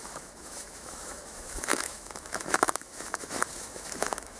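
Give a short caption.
Footsteps through dry grass and forest-floor leaf litter: an uneven run of crunching, crackling steps.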